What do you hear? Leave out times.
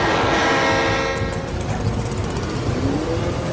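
Commuter train running along the track with a loud rushing noise.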